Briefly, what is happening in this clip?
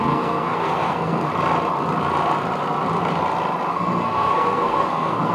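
Oreck Orbiter orbital floor machine running steadily as its bonnet pad scrubs across carpet, a constant motor drone.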